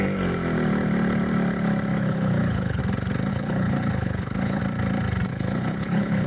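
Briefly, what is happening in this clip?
Suzuki Shogun's 110 cc two-stroke, single-cylinder engine revved at standstill, heard at the exhaust silencer.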